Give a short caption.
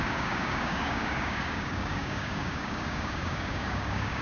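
Steady wind noise: a low rumble of breeze buffeting the microphone under a broad hiss, with a few faint high chirps.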